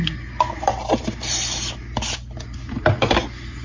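Light clicks and taps of a small plastic pigment jar and its lid being handled on a glass slab, with a short soft hiss about one and a half seconds in.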